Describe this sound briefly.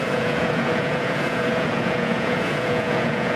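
Flight-line machinery running steadily, a weapons loader and aircraft ground equipment, with several steady whining tones over the engine noise.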